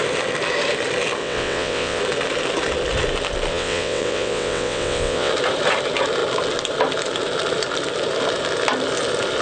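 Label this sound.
frying food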